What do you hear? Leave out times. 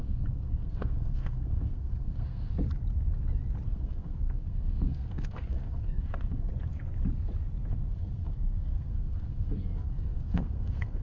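Water lapping against a kayak's plastic hull over a steady low rumble of wind on the microphone, with scattered light ticks and taps.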